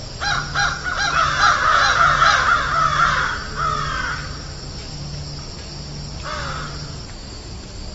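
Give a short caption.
Cheetah chirping.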